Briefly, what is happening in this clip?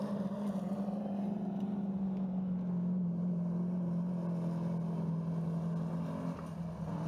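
Soviet GAZ racing trucks' engines running hard across a dirt track, a loud steady drone that sinks slowly in pitch.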